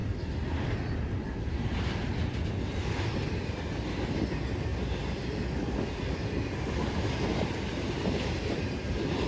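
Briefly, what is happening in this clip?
CSX intermodal freight train's container well cars and trailer flatcars rolling steadily past close by: a continuous rumble with the wheels clicking over the rail joints.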